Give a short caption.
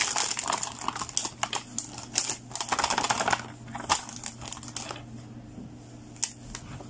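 Clear plastic bag crinkling and rustling as hands work it open, with light clicks of hard plastic toy pieces knocking together inside.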